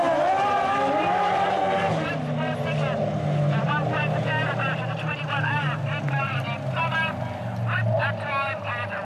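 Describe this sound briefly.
Several speedway sidecar outfits racing, their engines revving up and falling away in pitch as they accelerate and back off through the corners.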